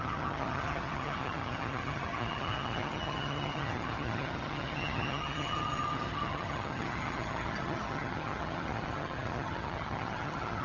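Steady city street noise heard from high above: a constant traffic rumble, with faint distant calls from the celebrating crowd below rising and falling now and then.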